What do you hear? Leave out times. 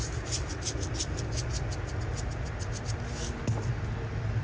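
Knife slicing grilled steak on a wooden cutting board: a couple of sharp taps of the blade.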